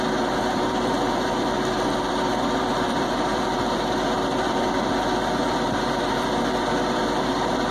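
Steady background hum and hiss with a faint steady tone, unchanging throughout.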